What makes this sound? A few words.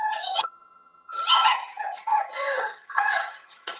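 censor bleep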